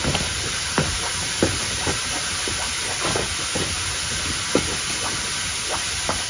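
Light rain: a faint, steady hiss with scattered soft taps of drips, about seven, at irregular intervals.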